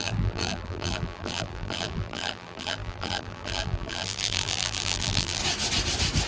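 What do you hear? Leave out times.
Hand saw cutting through a wooden tool handle.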